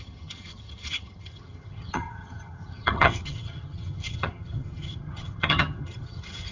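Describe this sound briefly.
Handling of a Ford Transit diesel vacuum pump as it is lifted from a parts tray and set on the plates of a hydraulic shop press: scattered clicks and knocks over a low rumble, with a couple of ringing metal clanks.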